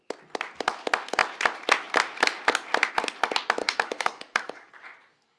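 Applause from a small audience in a meeting room, the separate hand claps distinct. It starts about half a second in and dies away near the end.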